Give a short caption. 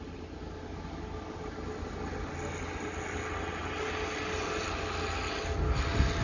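Blizzard wind gusting and buffeting the microphone as a deep, uneven rumble.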